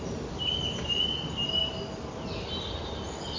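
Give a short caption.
Songbirds singing.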